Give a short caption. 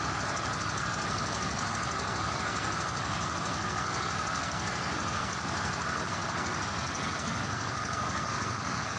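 Engine-driven mobile rice huller running steadily while hulling unhusked rice (gabah). The engine and hulling machinery make an even running noise with a steady high whine over it.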